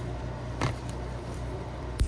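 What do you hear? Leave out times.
Light metallic clicks.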